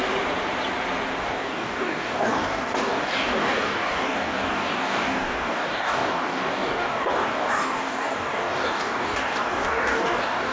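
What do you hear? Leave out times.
Outdoor ambience.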